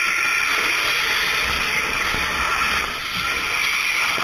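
High-pressure washer jet hissing and spattering against a cardboard juice carton, easing off briefly about midway, with a few soft knocks as the carton is struck.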